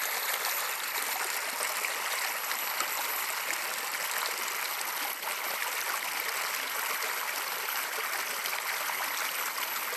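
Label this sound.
motorcycle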